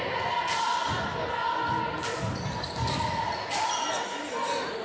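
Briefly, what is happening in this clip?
Basketballs dribbling on a hardwood gym floor during a game, with sharp bounces echoing in a large hall over a crowd's voices.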